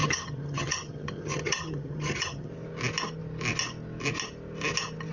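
Kitchen paring knife slicing a green apple into thin slices on a ceramic plate: a steady run of short, crisp cuts, two or three a second.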